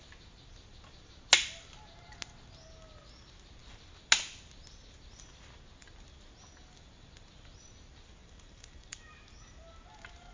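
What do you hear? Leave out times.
Small campfire crackling.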